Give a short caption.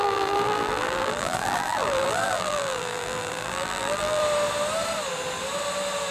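FPV quadcopter's electric motors whining, the pitch bending up and down with throttle.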